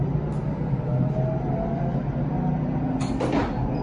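Steady low rumble and hum of a shinkansen bullet train running at speed, heard from inside the car's vestibule. A few sharp clicks and one loud knock come near the end.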